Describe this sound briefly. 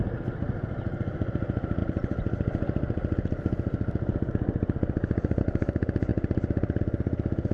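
Small single-cylinder motorcycle engine running steadily while the bike is ridden along a rough off-road dirt track.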